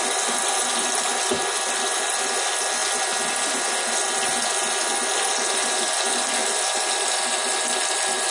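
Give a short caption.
Toy play sink's small water pump running with a steady hum while water streams from its toy faucet into the soapy basin.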